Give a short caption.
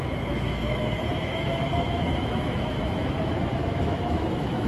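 JR West 225-series and 223-series electric train pulling away from the platform.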